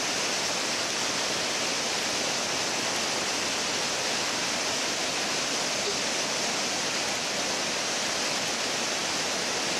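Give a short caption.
Flood water released from a dam's gates rushing and churning down the Uji River: a steady, loud white-water roar with no pause.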